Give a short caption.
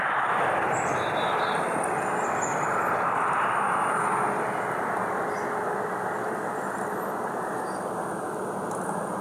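Outdoor evening ambience.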